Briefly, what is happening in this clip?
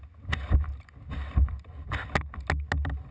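Kayak paddling close to a bow-mounted camera: paddle blades splashing in the water, with many sharp knocks and clicks over a steady low rumble.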